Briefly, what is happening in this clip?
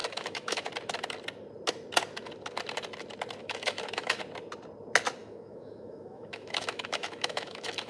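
Continuous typing on a Nubwo NK-30 rubber-dome (dome-switch) gaming keyboard: a dense stream of key clicks.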